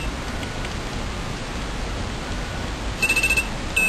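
A telephone intercom station's sounder beeping as the station is signalled: the dial-select board decodes a touch-tone key and reverses the line polarity to that station. A high tone ends just after the start, and a short pulsing burst of the same tone follows about three seconds in, with steady hiss between.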